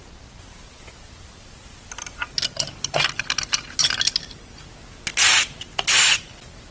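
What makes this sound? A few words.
ratchet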